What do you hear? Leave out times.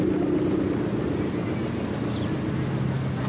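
Cars driving slowly past at low speed.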